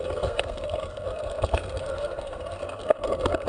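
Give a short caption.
Steady rushing, rumbling ride noise from a bike-mounted camera travelling over a rough dirt track, with wind on the microphone.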